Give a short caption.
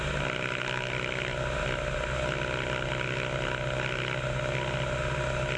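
Biplane's piston engine running steadily in cruise flight, mixed with heavy wind rush over the wing-mounted camera's microphone. It holds an even, unbroken drone with no change in pitch.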